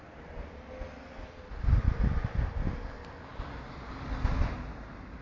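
Wind buffeting the microphone in gusts, about two seconds in and again near the end, over the steady hiss of passing road traffic that swells a little past the middle.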